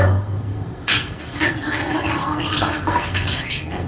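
Metal cooking utensils clicking against a wok a few times, with faint dripping and splashing as wet boiled noodles are lifted out over a wok of liquid.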